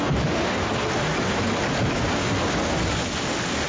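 Steady rush of water in a log flume ride's channel.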